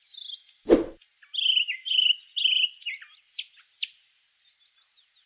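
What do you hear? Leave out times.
Songbirds chirping and trilling throughout, many short high calls.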